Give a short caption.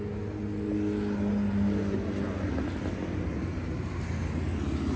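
Car engine running steadily.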